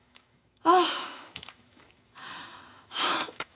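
A woman's heavy, voiced sigh about half a second in, followed by two loud breaths near the end.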